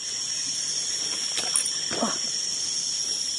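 Tropical forest ambience: a steady high-pitched insect drone, with a faint brief falling call about two seconds in.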